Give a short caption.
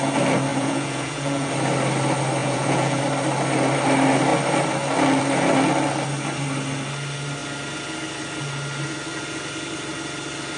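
A cheap 775 DC motor spindle running a 10 mm end mill by belt as it mills metal, with a steady motor hum under rough cutting noise.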